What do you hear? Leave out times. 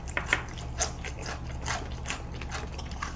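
Mealtime eating sounds: spoons and chopsticks clicking against ceramic bowls and plates, with wet slurps and sips of noodles and soup. The clicks come often and irregularly.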